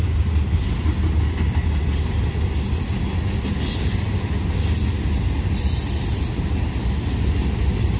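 Train cars rolling past: a steady low rumble of steel wheels on the rails, with brief bursts of high-pitched noise about three and a half and five and a half seconds in.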